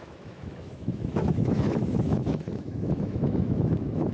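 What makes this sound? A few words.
wind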